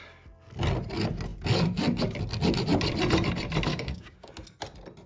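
Hacksaw blade in a jab saw sawing through a seized metal faucet mounting nut on a tub valve shank, in quick rasping back-and-forth strokes. The strokes start about a second in and stop about four seconds in.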